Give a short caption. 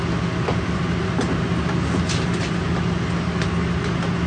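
A steady low machine hum runs throughout. Scattered light clicks and knocks come from a hand screwdriver driving screws into a flat-pack cabinet's drawer-runner mounts and from the panel being handled.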